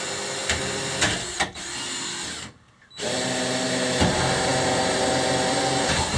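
Cordless drill running under load in two long runs, with a short pause about two and a half seconds in.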